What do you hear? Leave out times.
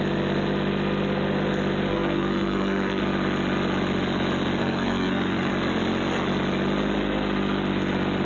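Heavy diesel machinery running loud and steady: the engines of a large yellow debris-processing machine and a Komatsu excavator working piles of tree debris. The engine note dips slightly a few times and recovers.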